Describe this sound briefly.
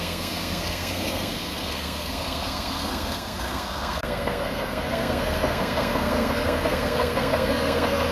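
Diesel dump truck engine running steadily as it tips its load.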